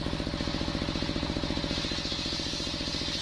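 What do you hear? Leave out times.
Engine-driven circular saw bench running steadily while ripping coconut wood into planks. The engine drone stays on throughout, and the tone of the sawing shifts several times as boards are fed through the blade.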